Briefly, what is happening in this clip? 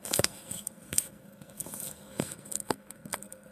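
Scattered light clicks, taps and rustles of small plastic toy figures and props being handled close to the microphone.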